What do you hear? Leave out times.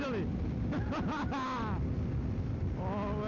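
Yamaha FZR600R inline-four sport-bike engine running at motorway speed, with heavy wind noise on the microphone.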